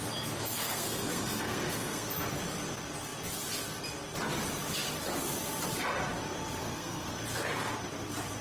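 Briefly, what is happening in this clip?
Automatic blow moulding machine for plastic ball-pit balls running.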